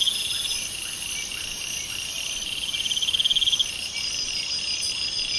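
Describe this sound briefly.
Night-time chorus of calling animals.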